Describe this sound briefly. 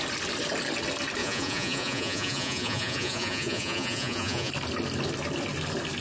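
Steady trickling and bubbling of water stirred by a small submersible pump in a shallow glass basin.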